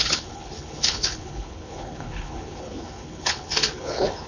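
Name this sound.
knife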